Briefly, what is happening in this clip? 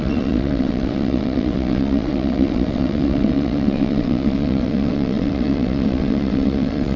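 Trinity Railway Express commuter train running at speed, heard from inside a passenger car: a steady, even rumble with a faint constant hum over it.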